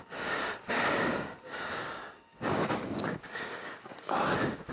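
A person's heavy, fast breathing: about six loud breaths in and out, roughly one a second.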